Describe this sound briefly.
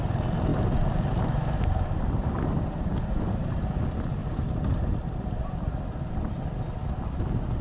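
Motorcycle engine running steadily while riding along, with wind rushing over the microphone.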